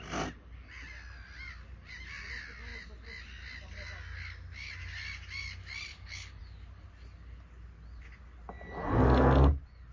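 Harsh, crow-like bird calls in quick repeated runs over the low, steady hum of a radio-controlled bait boat's motors. Near the end a loud rush of noise lasts about a second.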